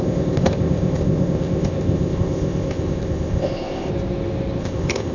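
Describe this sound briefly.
Steady cabin hum inside an Embraer 190 jet taxiing after landing, from its idling turbofan engines and cabin air, with a few steady droning tones. Scattered light clicks and rattles.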